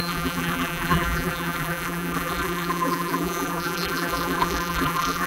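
Outdoor woodland ambience: a steady low rumble on the microphone with faint, scattered bird chirps.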